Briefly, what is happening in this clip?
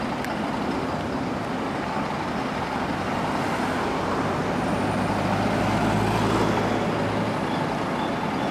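Steady road traffic of buses and passing cars: bus engines running under tyre and road noise.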